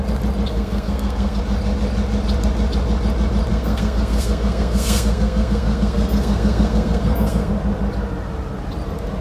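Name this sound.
crossing bell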